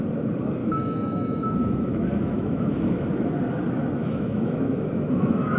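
Steady background noise of a large indoor sports hall, with a brief thin high tone about a second in.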